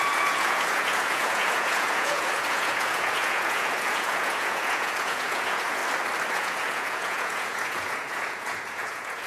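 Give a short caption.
Audience applauding a named inductee, a steady dense clapping that swells in right away, holds.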